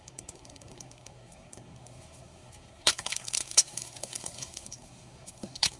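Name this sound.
gym chalk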